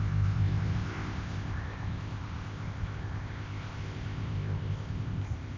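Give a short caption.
Road traffic noise: a steady low engine rumble with a haze of passing vehicles, swelling and easing slightly.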